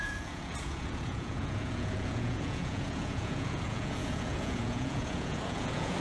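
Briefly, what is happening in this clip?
Pierce quint fire truck driving slowly toward and past, its diesel engine running and growing louder as it nears.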